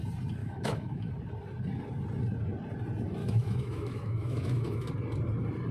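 A car's engine running steadily with a low hum as the car drives off, with one sharp click about half a second in.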